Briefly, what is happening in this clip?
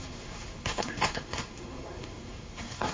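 A deck of Goddess Oracle cards being shuffled by hand, the cards flicking and slapping against each other in three short spells.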